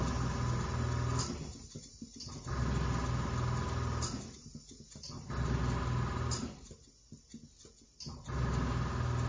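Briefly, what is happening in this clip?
Holzapfel CH110 twin-cylinder model marine steam engine running on compressed air, with a fast, steady beat.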